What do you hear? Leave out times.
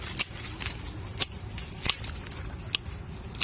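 A series of sharp, high clicks and snaps, about a dozen at uneven gaps, with quiet between them.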